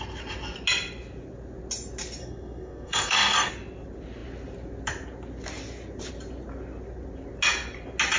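Knife and fork clinking and scraping against a plate as chicken is cut, in a few short separate strokes, the loudest about three seconds in.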